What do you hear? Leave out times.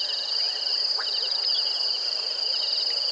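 Steady night-time insect chorus: two layers of high, fast-pulsing chirring carry on unbroken.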